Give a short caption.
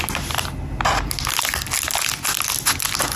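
A bag of small toy figures crinkling and rustling in dense, irregular crackles as it is handled.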